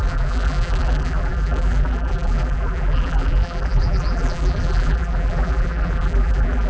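Steady low rumble and hum of distant road traffic under the woods' ambience, with a few short high bird chirps about three and a half to four and a half seconds in.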